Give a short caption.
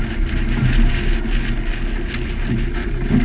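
Small sailboat moving briskly under sail: water rushing and splashing along the hull over a steady low rumble, with a few dull thumps.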